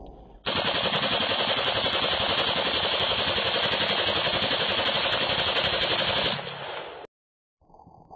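AK-47 rifle in 7.62×39 mm firing fully automatic: one long unbroken burst of rapid, evenly spaced shots starting about half a second in and lasting about six seconds, then stopping suddenly.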